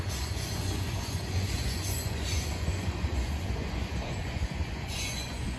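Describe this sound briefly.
Freight train cars (covered hoppers and refrigerated boxcars) rolling past at speed.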